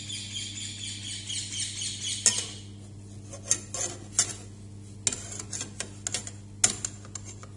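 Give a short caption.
Non-stick frying pan handled on a gas stove while a pancake is turned.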